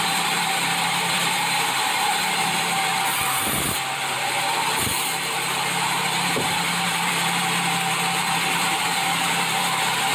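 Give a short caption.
Large band-saw mill running and sawing red meranti timber: a steady, loud sawing noise over a low machine hum.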